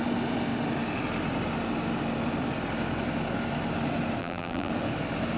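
JCB backhoe loader's diesel engine running steadily as the backhoe arm works, with a constant humming tone.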